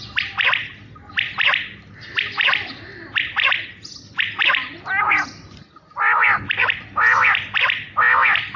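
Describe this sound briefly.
Common quail calling.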